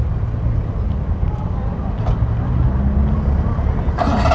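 A car engine idling with a steady low rumble. Near the end a much louder sound with several pitched tones cuts in over it.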